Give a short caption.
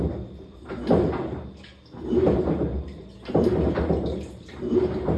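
Samsung top-load washing machine agitating its load during a quick wash cycle.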